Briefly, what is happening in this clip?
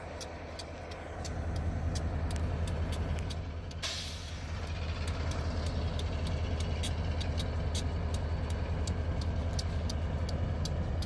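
Diesel locomotives led by an EMD GP40, the GP40's turbocharged 16-cylinder engine giving a deep low rumble as the engines work at low throttle to creep forward.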